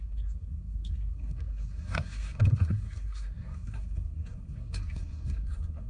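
People chewing food, with many small mouth clicks and smacks over a steady low hum, and a short louder low sound about two seconds in.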